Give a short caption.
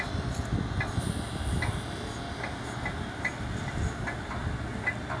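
Water well drilling rig running while drilling, a steady engine and hydraulic drone with frequent sharp clicks and knocks over it.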